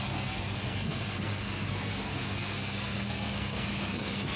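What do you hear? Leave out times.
Car engine idling with a steady low hum, under a constant wash of rain and flowing floodwater.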